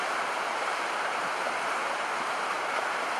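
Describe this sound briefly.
Fast-flowing stream water rushing over rocks, a steady unbroken rush.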